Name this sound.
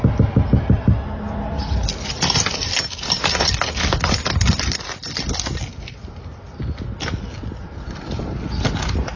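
door knocking, keys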